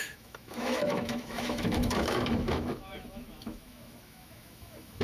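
Water from a garden hose spraying against a window screen, mixed with muffled shouting and laughter, with short loud bursts near the start and just before the end.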